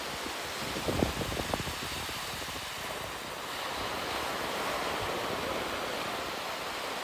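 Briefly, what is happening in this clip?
Ocean surf breaking and washing up a sandy beach in a steady rush. Wind buffets the microphone in low gusts.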